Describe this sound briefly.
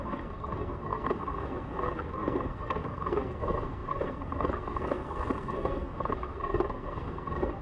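Steady rush of wind and tyre noise from a Citi Bike being ridden along city streets, with small rattles and ticks from the bike throughout, heard through a body-worn camera's microphone.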